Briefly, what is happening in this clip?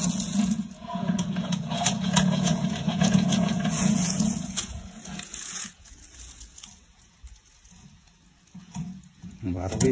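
Hand-cranked stainless steel honey extractor being spun to fling honey out of the comb frames.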